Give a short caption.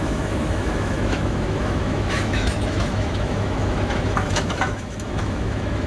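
Sennebogen scrap material handler working a pile of scrap metal: a steady low engine drone, with repeated sharp clanks and clinks of metal as the grapple grabs and drops scrap.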